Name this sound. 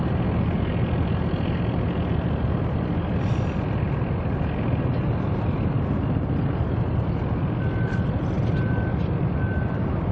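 backup alarm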